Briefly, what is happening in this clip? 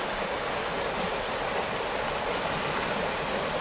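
Small forest stream running steadily: a constant, even rush of moving water, mostly high-pitched with little low rumble.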